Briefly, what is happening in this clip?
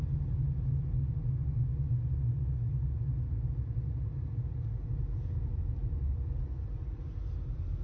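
Steady low rumble of a car driving on wet, slushy roads, engine and road noise heard from inside the cabin.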